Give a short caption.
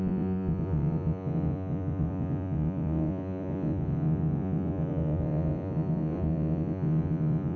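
Honda CBR1000RR inline-four engine running under way, its pitch rising and falling again and again with the throttle, over a steady rush of wind.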